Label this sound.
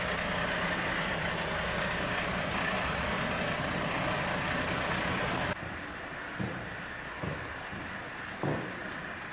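fire engine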